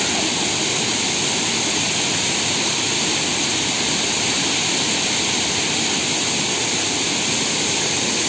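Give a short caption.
Steady rush of river water pouring over rocks in rapids, loud and unbroken.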